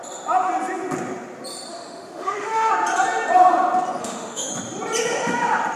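Basketball game in a gymnasium: voices calling out, sneakers squeaking on the hardwood court, and a ball bouncing. The short high squeaks come every second or so.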